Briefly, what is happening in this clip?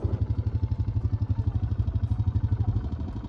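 ATV engine idling with a steady, rapid pulse.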